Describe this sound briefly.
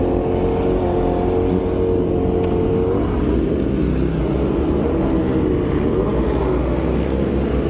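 Motorcycle engines running loud through free-flowing aftermarket exhausts over a steady low rumble.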